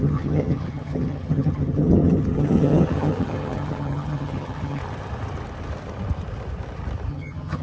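Wind buffeting the microphone: an irregular low rumble that swells in gusts about one and a half to three seconds in, then settles lower.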